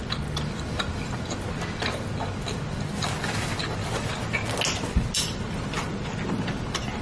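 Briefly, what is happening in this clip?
A person chewing pizza with the mouth closed: soft, scattered wet mouth clicks.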